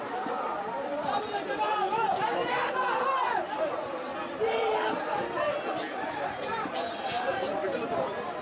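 Many people talking at once in a crowded room: overlapping chatter, a little louder around two to three seconds in.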